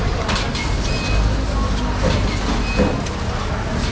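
Busy street-stall background: a steady low rumble with scattered clicks and clatter and faint voices.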